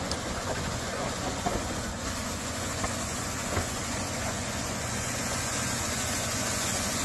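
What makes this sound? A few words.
bulldozer engine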